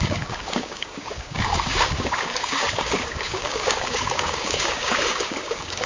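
Lake water splashing and sloshing around a swimmer's strokes, in an irregular run of small splashes that cuts off suddenly near the end.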